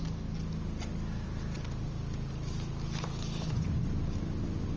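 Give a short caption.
Paper pages of a thick handmade junk journal being turned and handled by hand, giving scattered short rustles and crinkles over a steady low hum.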